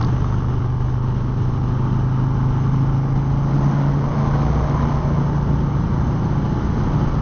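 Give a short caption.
Harley-Davidson Fat Bob 114's V-twin engine running at highway cruising speed, heard from the rider's seat.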